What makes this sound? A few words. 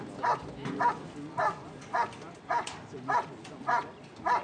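dog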